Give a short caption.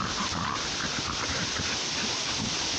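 Two American Staffordshire terriers digging and snuffling with their noses in loose soil and dry leaves. It is a run of irregular short scratching and sniffing noises.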